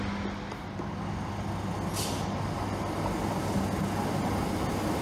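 Two coupled Class 156 Sprinter diesel multiple units running into the station, a steady diesel engine hum over the rumble of the wheels. A short hiss of air from the brakes comes about two seconds in.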